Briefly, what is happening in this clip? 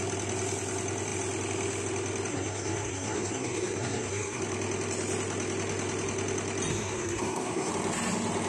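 Diesel fuel injection pump test bench running, its drive turning an inline injection pump that is being checked: a steady mechanical hum and whir.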